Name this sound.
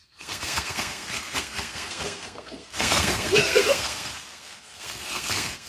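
plastic bag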